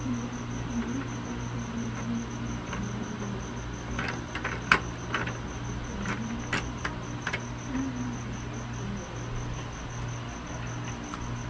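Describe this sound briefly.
A cricket trilling steadily at a high pitch over a low steady hum.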